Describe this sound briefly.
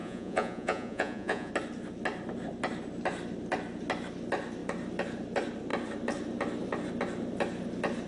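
Chalk tapping and scratching on a blackboard as Japanese characters are written stroke by stroke.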